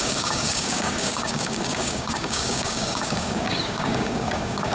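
Small homemade Stirling hot air engine running, its piston and displacer linkage making light, irregular clicking as the flywheel turns.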